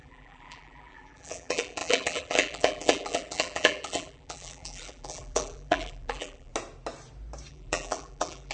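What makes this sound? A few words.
mixing bowl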